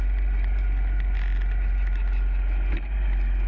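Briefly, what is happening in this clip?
Small Honda 50cc four-stroke dirt bike engine running under load on a trail ride, its revs rising and falling.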